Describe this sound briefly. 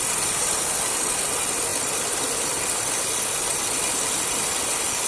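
Large horizontal band saw blade cutting lengthwise through a thick hardwood slab: a steady, loud hissing rasp over the running machine.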